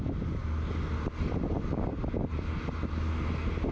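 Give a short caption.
Steady low engine hum of a Ventrac 4500Z compact tractor working its KX480 snowblower, under gusty wind buffeting the microphone.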